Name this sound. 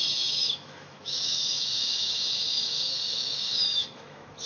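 hiss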